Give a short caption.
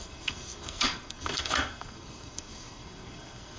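Steyr Zephyr II .22 rimfire bolt-action rifle being handled at the bolt: scattered sharp metallic clicks.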